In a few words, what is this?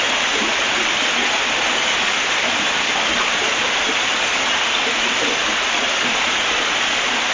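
waterfall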